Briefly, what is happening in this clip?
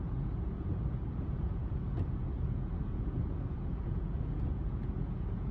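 Steady low engine rumble heard from inside a pickup truck's cab, from the idling truck and a wheel loader clearing snow close in front, with a few faint ticks scattered through it.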